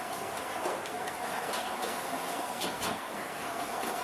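Steady mechanical roar of a busy restaurant kitchen, with a few light slaps as naan dough is stretched by hand.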